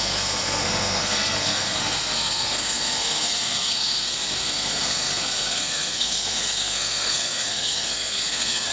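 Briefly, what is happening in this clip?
Small handheld electric cutter with a blade, cutting along the curved edge of a poplar wood snowboard core.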